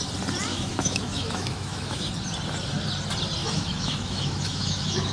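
Footsteps on a paved path, with small birds chirping.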